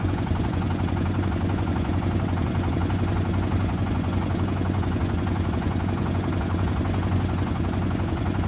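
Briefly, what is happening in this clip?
An engine running steadily.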